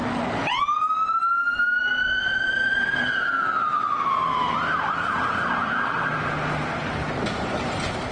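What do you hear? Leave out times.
Dennis Sabre fire engine's siren sounding over traffic noise.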